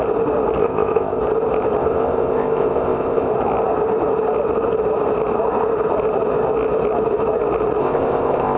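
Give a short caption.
Steady wind rush and tyre-on-asphalt road noise from a bicycle riding along at speed, with a constant hum underneath.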